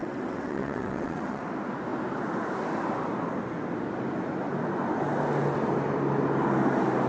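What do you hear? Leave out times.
Electric tram passing close by on street tracks.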